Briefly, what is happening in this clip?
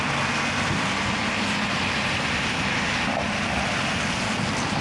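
Steady traffic noise on a rain-soaked street: cars passing over wet asphalt, their tyres throwing up spray.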